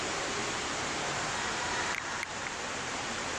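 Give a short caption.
Steady rush of water churning and splashing into a fish pool.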